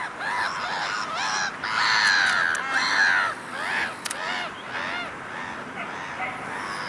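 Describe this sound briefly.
A flock of waterbirds calling.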